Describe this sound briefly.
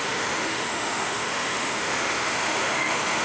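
2019 WashTec Combiwash rollover car wash running its spinning brushes over a car: a steady rush of water spray, brushes and gantry machinery.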